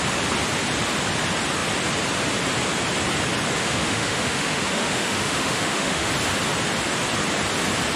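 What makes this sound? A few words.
river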